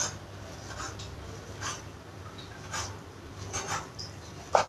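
Kitchen knife slicing cooked chicken thinly on a bamboo cutting board: faint scraping strokes about once a second, with a slightly sharper knock near the end.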